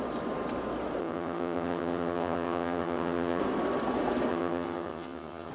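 Off-road SUV creeping along a rocky dirt track, heard from inside the cab: a steady rumble of tyres on stones and engine, easing off a little near the end. A brief high chirping sounds about half a second in.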